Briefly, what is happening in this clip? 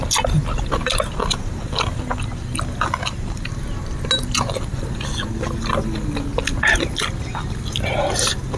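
Close-miked eating: wet chewing and slurping of instant noodles, with a string of short, irregular smacks and clicks.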